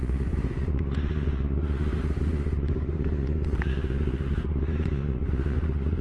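Motorcycle engine idling steadily while stopped, with a few light scrapes and clicks from the helmet strap being fastened close to the microphone.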